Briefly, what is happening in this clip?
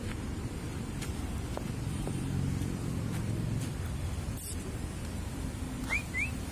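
Street ambience: a steady low rumble of road traffic with faint voices in the background.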